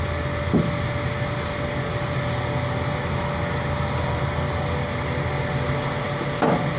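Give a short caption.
Scattered sharp clicks and knocks from an RV baggage compartment door and its latch as the door is pushed shut, pressed and lifted open again, over a steady low hum. The latch is not quite catching on the door jamb.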